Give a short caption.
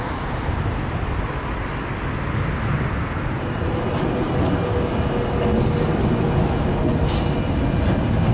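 GT8N articulated tram running on street track: a steady rolling rumble with a faint hum, and a few scattered clicks from the wheels and rails.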